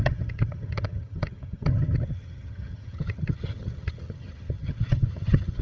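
Wind rumbling on a helmet camera's microphone, with scattered scrapes and knocks as skis slide slowly over firm, steep snow.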